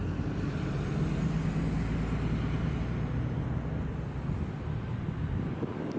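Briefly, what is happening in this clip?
Emergency vehicles driving past with engine and road noise.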